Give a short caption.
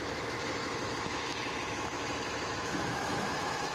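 Automated side-loader garbage truck at work: the diesel engine and hydraulics run steadily while the arm tips a wheelie cart into the hopper and lowers it.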